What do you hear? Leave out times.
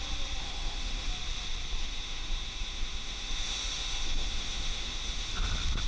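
Steady hiss of heavy typhoon rain and wind, with wind rumbling on the microphone and cars swishing past on the flooded road.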